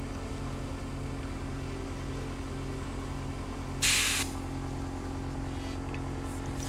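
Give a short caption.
Steady low motor hum from the air supply while a tubeless mountain-bike tyre is inflated through an air-line inflator with a dial gauge.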